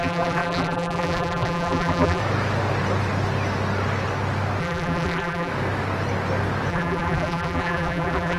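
Steady outdoor background noise with a low, even hum underneath; no distinct events.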